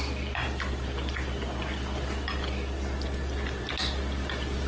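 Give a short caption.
Wooden spoon clicking and scraping against a ceramic bowl during eating.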